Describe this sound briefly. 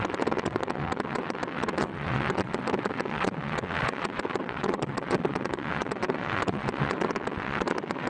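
Fireworks display at full pace: aerial shells bursting in rapid, overlapping bangs over a continuous crackle.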